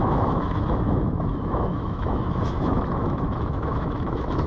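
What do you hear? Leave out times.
Orbea Wild FS electric mountain bike rolling along a dirt trail covered in dry leaves: steady tyre noise and wind buffeting the microphone, with scattered light knocks from the bike over bumps.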